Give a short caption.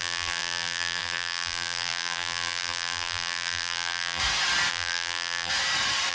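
Handheld electric angle grinder running against a steel frame.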